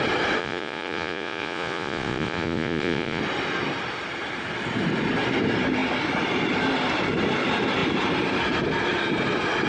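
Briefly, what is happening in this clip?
A train running past on the track, its wheels clattering steadily over the rails.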